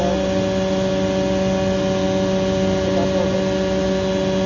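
CompAir L90 rotary screw air compressor running on load at 7.5 bar: a loud, steady machine hum with several even tones that do not change.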